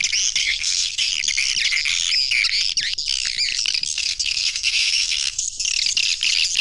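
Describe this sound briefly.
Swiftlet caller track: dense, rapid, high-pitched twittering and chattering of swiftlets, used as a lure sound to draw swiftlets into a nesting house.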